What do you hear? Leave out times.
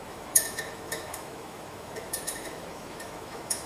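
A metal hand tool clicks and clinks against metal in a few short, irregular groups as a bracket and its stud are fastened under the hood. The clicks are sharp, with a light metallic ring.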